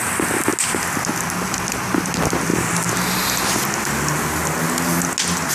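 Wood fire in a fire pit crackling and popping under meat on a grill grate: irregular sharp pops over a steady hiss, with the loudest pops about half a second in and near the end.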